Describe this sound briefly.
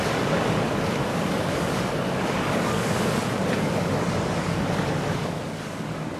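Motor yachts cruising past: a steady low engine drone with water rushing along the hulls, and wind buffeting the microphone.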